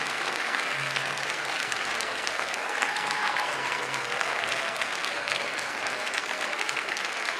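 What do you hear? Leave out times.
Audience applauding steadily.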